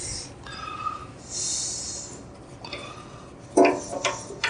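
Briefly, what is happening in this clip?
Bandsaw's sheet-metal blade guard being handled and worked by hand: a few light clicks.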